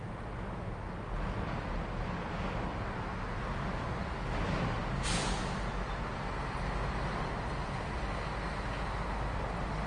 龍津路, Houlong Township - Railroad Crossing
Railroad Crossing, The train runs through, Next to the tracks, Traffic sound, Binaural recordings, Zoom H2n MS+XY +Spatial audio
Miaoli County, Houlong Township, 舊後汶公路118-2號, 19 September